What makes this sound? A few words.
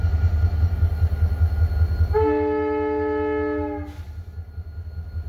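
train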